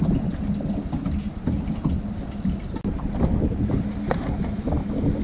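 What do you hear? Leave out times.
Wind buffeting the microphone in uneven low rumbles, over a faint steady hum, with a few light clicks.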